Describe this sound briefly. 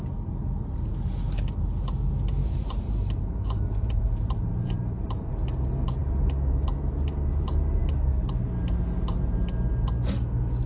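A car driving at road speed: a steady low rumble of engine and tyre noise.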